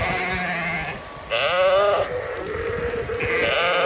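Flock of sheep bleating as they are driven along, with several overlapping calls; two loud, wavering bleats stand out about one and a half and three and a half seconds in.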